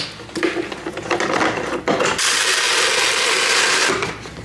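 Clicks and knocks as the containers are opened. Then, about halfway through, Downy Unstopables scent booster beads pour from their bottle into a glass jar, a loud steady rattling hiss that lasts nearly two seconds and stops abruptly.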